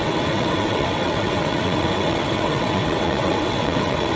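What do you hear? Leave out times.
Suction motor of a leaf-casting vacuum setup running steadily, an even rushing noise with a constant whine, drawing paper pulp down into the missing areas of a comic page.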